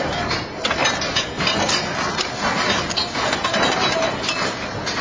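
Electroslag pressure welding clamp on column rebar being worked by hand: irregular metallic clicks, clinks and ratcheting over a steady noisy background.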